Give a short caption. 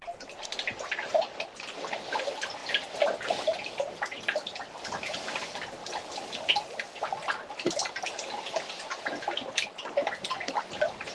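Shallow water lapping and splashing.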